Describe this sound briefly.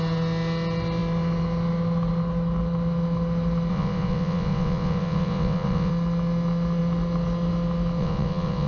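Honda Civic race car's four-cylinder engine at high revs, heard from inside the stripped cockpit over wind and road noise.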